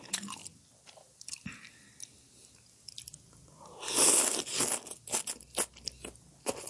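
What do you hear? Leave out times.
Close-miked eating of instant noodles in soup: continuous wet chewing and lip smacks.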